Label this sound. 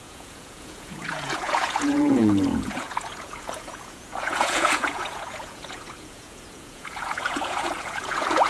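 water splashing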